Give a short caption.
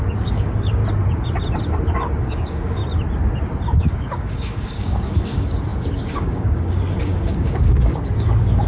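Chickens: a brood of small chicks peeping faintly and repeatedly.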